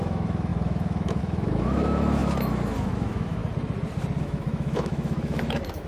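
Motor scooter engine running with a fast low puttering beat, picking up briefly about two seconds in with a whine that rises and falls, then cutting off near the end.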